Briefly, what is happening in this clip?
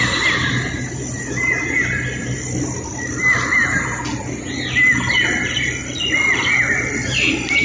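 Small birds chirping faintly and repeatedly.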